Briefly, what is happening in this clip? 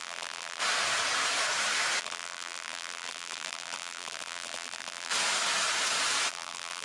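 Tin-plate O-scale electric model trains running on metal track: a steady, even rolling noise of wheels and electric motors.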